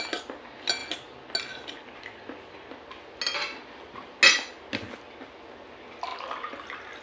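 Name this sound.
cutlery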